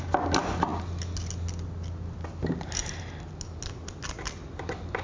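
Steel slip-joint pliers clicking and scraping on stiff armature wire as it is kinked and bent by hand, with a few light metal clinks as tools touch the table. A steady low hum runs underneath.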